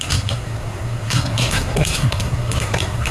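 Irregular clicks of a computer keyboard and mouse, a dozen or so sharp taps spread unevenly through the moment.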